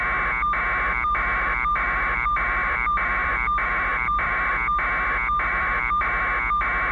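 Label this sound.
buzz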